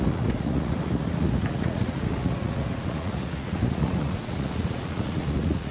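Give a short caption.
Wind buffeting the microphone of a camera riding a moving chairlift: a steady, rough low rumble, with a few faint clicks.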